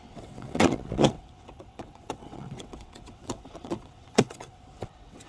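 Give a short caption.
Plastic centre-console trim being handled and snapped back into place around the shifter and parking-brake lever: scattered knocks and clicks.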